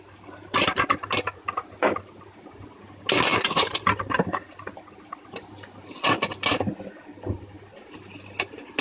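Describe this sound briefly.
Parboiled potato sticks being picked out of a stainless-steel colander by hand and dropped onto a tissue-paper-lined plate: soft rustles and light taps in several short bursts, with quiet gaps between.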